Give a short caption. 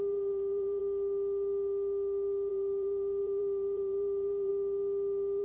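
Television test-pattern tone: a single steady pure tone held without change.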